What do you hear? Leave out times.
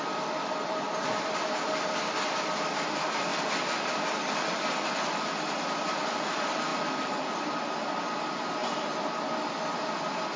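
A freshly overhauled bielomatik automatic exercise-book production line test-running empty, without paper: a steady, dense mechanical running noise with a few held hum tones.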